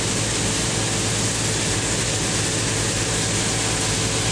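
Plastic sorting line running: a steady hiss over a low machine hum, as shredded plastic flakes pour from the discharge chute into a woven bulk bag.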